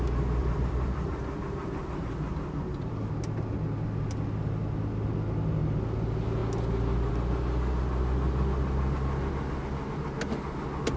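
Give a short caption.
Car engine and tyre noise heard from inside the cabin while driving. The engine hum shifts in pitch a few times as speed changes, with a few faint ticks early in the drive.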